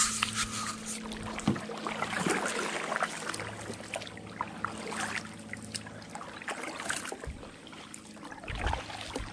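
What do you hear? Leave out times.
Kayak paddling: the paddle blades dipping and splashing, with water dripping, at an irregular pace.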